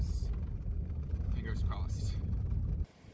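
Steady low rumble of a vehicle driving on a bumpy dirt road, heard from inside the cabin. It cuts off suddenly about two and a half seconds in, leaving only a faint background.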